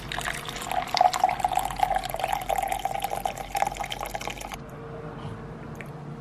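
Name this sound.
pouring liquid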